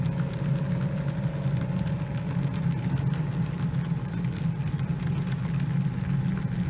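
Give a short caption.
OO gauge Accurascale Class 55 Deltic model locomotive running steadily while hauling a long train of container wagons, a continuous low mechanical hum with faint ticking from the wheels on the track.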